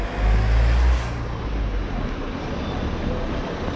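Street traffic noise, a steady wash of sound with a loud, deep rumble for about a second near the start.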